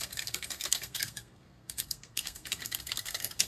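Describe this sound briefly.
Typing on a computer keyboard: four quick runs of key clicks with short pauses between them.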